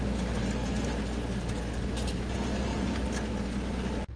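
Strong wind buffeting a phone's microphone: a loud, steady rumbling rush with scattered crackles, cut off abruptly near the end.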